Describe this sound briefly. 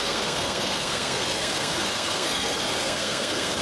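MH-139A Grey Wolf helicopter's twin turboshaft engines and main rotor running on the ground.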